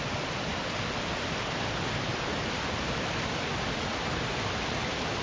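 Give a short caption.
Steady rushing of the Bâlea waterfall, a tall stepped mountain waterfall pouring over rock.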